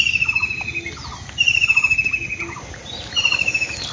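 A bird calling: a rapid trilled call of about a second, falling slightly in pitch, repeated about every second and a half, with fainter short chirps beneath.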